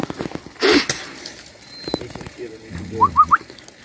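A large Albanian Molossian dog barking twice, about a second apart. Three quick, high rising chirps follow near the end.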